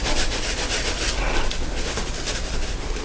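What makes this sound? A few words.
spice shaker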